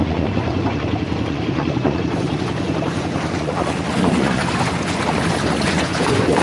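A wooden boat's inboard engine running steadily underway, with water rushing and splashing along the bow; the water noise grows louder near the end.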